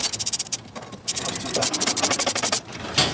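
Hand ratchet clicking rapidly as it tightens the bolts of a reverse bucket bracket plate: two quick runs of clicks with a short break about half a second in.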